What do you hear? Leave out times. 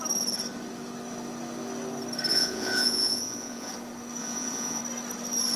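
Metal lathe turning a steel part: the motor and spindle hum steadily while the cutting tool peels off chips, with a high, thin cutting squeal that starts and stops again and again.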